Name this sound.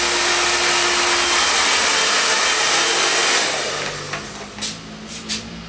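hair dryer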